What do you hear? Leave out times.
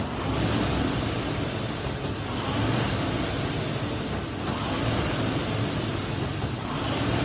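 Concept2 rowing machine's air-resistance flywheel whooshing with each stroke, swelling and fading in an even rhythm of about 28 strokes a minute.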